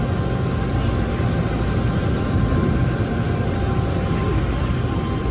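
Water taxi's engine running steadily while the boat is under way, with a constant rushing of wind and water over it.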